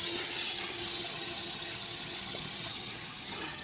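Electric Belt CP radio-control helicopter in flight: a steady high-pitched whine of its motor and rotors over a lower hum, fading as it flies away.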